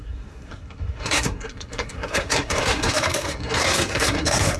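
Metal hand tools clinking and clattering as they are rummaged through in a soft-sided tool bag, a busy run of clatter starting about a second in.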